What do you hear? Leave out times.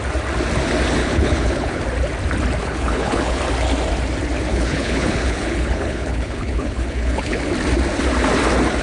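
Sea waves breaking and washing ashore.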